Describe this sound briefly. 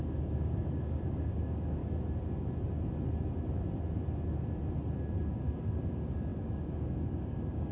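Airbus A320 heard from inside the cabin over the wing during the climb after take-off: the steady deep rumble of the engines and airflow at climb thrust, with a faint steady high whine above it.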